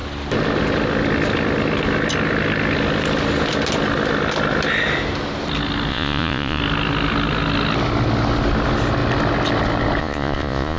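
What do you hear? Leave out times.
A steady low motor hum with a rushing wash of noise over it.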